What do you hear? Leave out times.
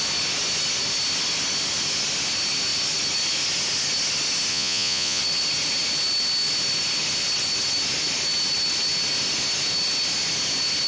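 A CNC HyPerformance plasma torch cutting steel plate: a loud, steady hiss from the arc and gas jet, with a thin high whine held over it.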